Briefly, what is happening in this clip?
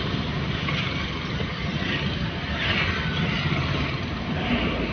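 Steady drone of a car's engine and tyres heard from inside the cabin while driving through city traffic.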